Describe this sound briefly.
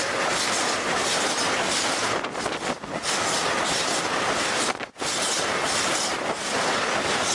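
Freight train of tank wagons rattling loudly past at speed, its wheels clattering fast over the rails.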